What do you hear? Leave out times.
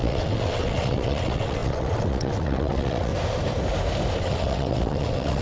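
Steady rush of wind and rolling road noise from moving at speed, a loud even rumble heavy in the low end with no break.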